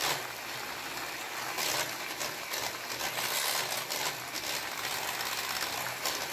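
Electric hand mixer running steadily, its wire beaters whisking thin cake batter in a glass bowl.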